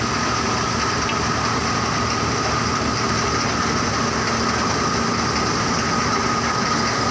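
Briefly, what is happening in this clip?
Tractor diesel engine running steadily, driving a thresher through its PTO shaft, with a constant high whine from the machinery over the engine's rumble.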